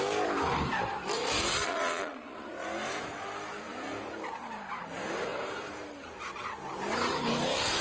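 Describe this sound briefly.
Muscle car spinning donuts, its engine revving up and falling back again and again while the rear tyres spin and squeal.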